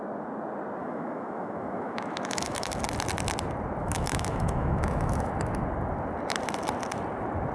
Utena, Lithuania - between birch and pine
I found some symbiosis in the trees: birch and pine almost merged together. swaying in the wind their "conjugation" makes this subtle cracking micro sound